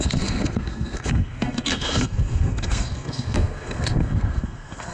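Knocks, scrapes and rustling close to the microphone, a dozen or more sharp strokes at irregular intervals, over a steady low rumble: the handling noise of a body-worn camera while a landed fish and fishing gear are dealt with on concrete.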